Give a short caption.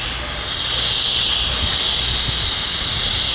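Southern Railway 4501 steam locomotive hissing steam as it drifts slowly toward the listener.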